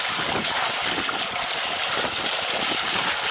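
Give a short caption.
Steady wind blowing across the microphone over the wash of sea water, heard aboard a sailboat under way.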